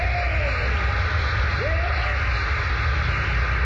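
A congregation responding after a preacher's climactic line: a few voices shout out, one right at the start and another about two seconds in, over a steady loud hiss and low hum from an old recording.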